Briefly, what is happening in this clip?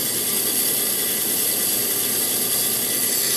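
Small DC motor and its plastic gearing whirring steadily as it drives the generator's cooling fan, running on about half a volt from the Peltier thermoelectric generator and slowly picking up speed.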